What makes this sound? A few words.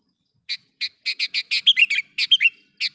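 bulbul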